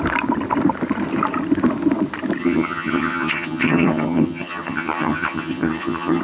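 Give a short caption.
Water splashing, rushing and gurgling as a sea kayak capsizes and is rolled back up in an Eskimo roll, heard through the deck-mounted waterproof camera as it goes under and surfaces.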